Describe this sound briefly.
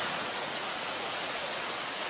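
Steady rush of moving water, a continuous even noise with slight swells in level.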